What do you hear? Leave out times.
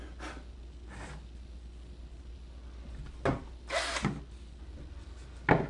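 A cordless drill and a spring clamp being handled on a wooden tabletop: scattered rubs and knocks.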